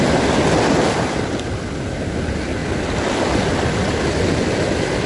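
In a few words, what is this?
sea waves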